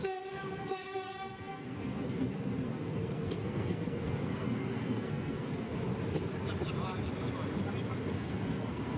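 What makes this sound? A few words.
train horn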